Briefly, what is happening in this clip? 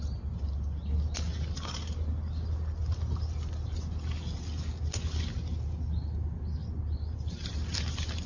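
Hand scissors snipping the tops off chili pepper plants.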